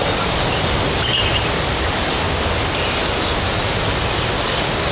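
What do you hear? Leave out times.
Steady low background hum of a city, with a few faint, short bird chirps scattered through it.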